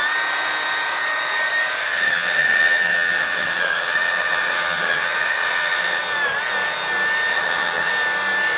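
DeWalt variable-speed polisher running with a steady whine as its pad buffs an aluminum truck wheel. Its pitch dips briefly three times in the middle, as the motor takes load.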